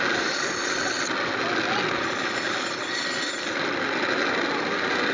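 Steel sickle blade being ground on the spinning grinding wheel of a bicycle-mounted knife-sharpening machine: a continuous rasping grind whose harsher top end comes and goes a few times as the blade is pressed and moved.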